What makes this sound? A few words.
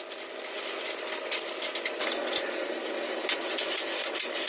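power tool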